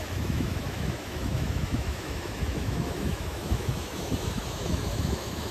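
Steady rush of a waterfall, with wind buffeting the microphone in uneven low gusts.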